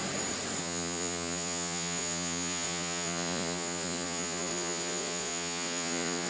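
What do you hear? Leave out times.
450-size radio-controlled helicopter spooling up and hovering.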